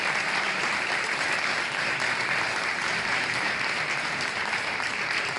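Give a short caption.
Audience applauding: a steady, dense round of clapping.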